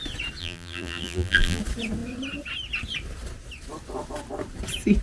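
Young chickens peeping: a steady scatter of short, high, falling chirps, with a few lower calls mixed in. A couple of brief knocks, about one and a half seconds in and again near the end.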